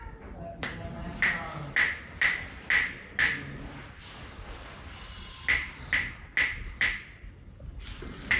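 Sharp finger snaps, about two a second, in three runs of four to six snaps each.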